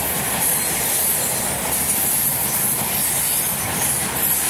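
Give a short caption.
Freight train's cars rolling steadily past: the continuous rumble and rattle of covered hoppers and loaded flatcars on the rails, holding level throughout.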